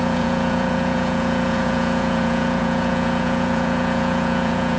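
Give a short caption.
Truck-mounted carpet-cleaning machine running steadily, its engine and vacuum blower giving a loud, even hum with a whine that holds one pitch. There is a constant rush of air over it.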